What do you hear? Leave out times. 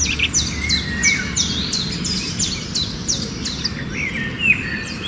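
Several birds chirping and singing: many quick, high chirps that slide downward.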